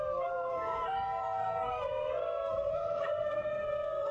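New Guinea singing dogs howling in chorus: several overlapping long, held, tuneful notes that slide and step up and down in pitch.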